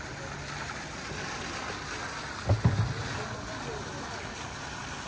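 Steady background hubbub with faint, indistinct voices, broken by two quick low thumps about three seconds in.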